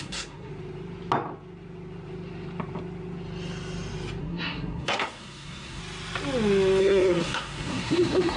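Short hisses of aerosol cooking spray at the start, then sharp knocks and scraping of metal pans and a spatula handled over a glass-top electric stove, with a longer hiss near the middle.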